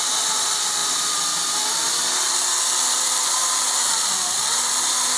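Kingson cordless electric chainsaw cutting through a felled tree trunk: the motor and chain run steadily in the wood, with no engine sound.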